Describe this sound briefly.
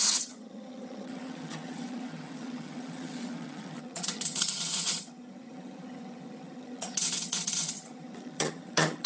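MIG welder crackling in a series of short bursts as welds and tacks are laid on sheet steel, over a steady low hum.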